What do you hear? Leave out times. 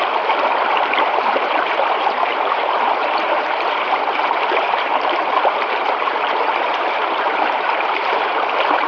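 Small shallow stream flowing over rocks: a steady, even rush of running water.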